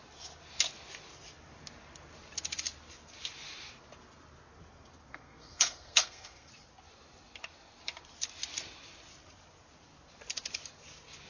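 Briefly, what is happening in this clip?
Ratchet and torque wrench clicking as the diesel injector bracket bolts are tightened to torque. Short runs of rapid ratchet clicks alternate with single sharp metal clicks.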